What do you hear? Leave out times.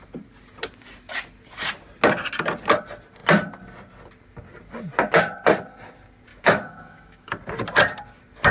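Black plastic inner door trim of a Panasonic microwave being prised off by hand: irregular sharp plastic clicks and snaps as its clips pop free, in clusters with short pauses, along with knocks and rubbing from handling the door.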